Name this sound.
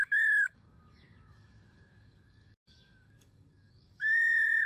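laughingthrush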